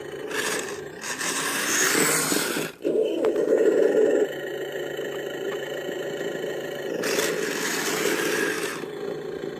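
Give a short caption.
Kyosho Blizzard RC snowcat's electric drive running, with a steady whine from its motors and gearboxes as the tracks churn through snow.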